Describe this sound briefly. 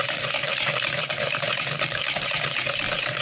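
Wire whisk beating eggs and sugar in a plastic bowl: a rapid, steady clicking and scraping of the wires against the bowl.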